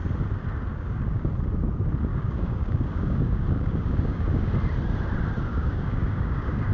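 Wind buffeting and rushing over the camera microphone, a steady heavy rumble from the airflow of a paraglider in flight.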